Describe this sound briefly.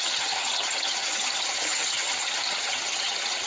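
Marinated chicken leg pieces deep-frying in hot oil in an aluminium kadai, sizzling loudly.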